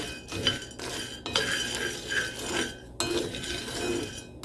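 Roasting coffee beans rattling and scraping in a cast iron skillet as they are stirred with a spatula, in repeated strokes with a short pause about every second and a half. The beans are at the cracking stage of the roast.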